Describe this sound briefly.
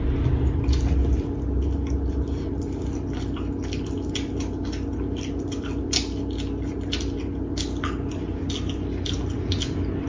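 Close-up chewing of a soft filled bun: wet mouth clicks and smacks, irregular and frequent, over a steady low hum.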